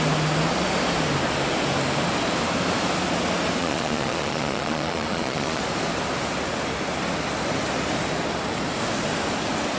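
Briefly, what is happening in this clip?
Surf and breaking waves, a steady rushing wash. Over them a boat engine drones.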